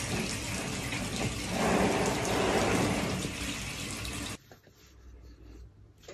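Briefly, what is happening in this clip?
Wet, watery sloshing and squelching of soft churned butter being scraped and worked with a spatula in a plastic basin.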